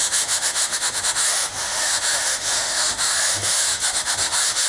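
Sanding block with sandpaper rubbed by hand in quick back-and-forth strokes over a mound of cured Bondo body filler on wood, cutting the filler down flush with the surface. The strokes make a steady rasping, several a second, with a brief lull about two seconds in.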